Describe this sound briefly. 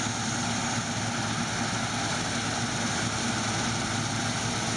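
Claas Lexion combine harvesters cutting wheat: engines and threshing gear run in a steady drone, with a thin high whine. The drone grows gradually louder as the machines draw closer.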